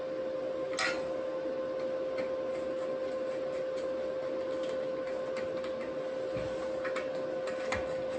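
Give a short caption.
Socket ratchet clicking in short runs as a steering-rack mounting bolt is tightened.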